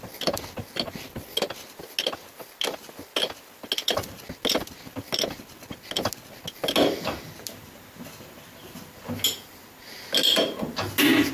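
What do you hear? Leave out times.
Boxford lathe turned slowly by hand at the chuck.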